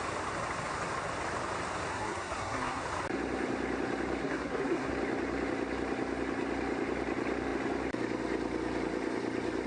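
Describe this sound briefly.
Motorboat engine running loud and steady under way, with water rushing past.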